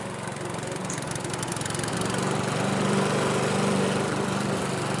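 Lawn mower engine running steadily, growing somewhat louder over the first few seconds.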